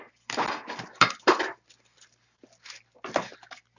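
Cardboard trading-card boxes and cards being handled: several short bursts of rustling and sliding, with knocks, in two clusters, one early and one a little over three seconds in.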